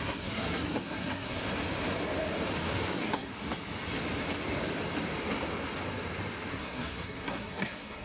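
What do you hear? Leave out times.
Electroputere-GM (EGM) diesel-electric locomotive sounding its horn: one short blast.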